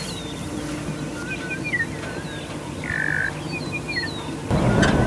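Wild birds calling in the bush: scattered short chirps and a few longer whistled notes, over a faint steady hum. About four and a half seconds in, a louder low rumbling noise comes in.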